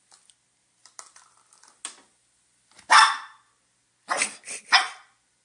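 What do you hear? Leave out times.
Papillon barking.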